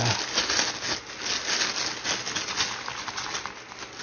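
Clear plastic packaging crinkling irregularly as hands handle it and pull it off a bag.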